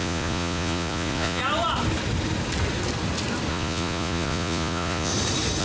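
Steady low background rumble, with one short shouted call from a man's voice about one and a half seconds in.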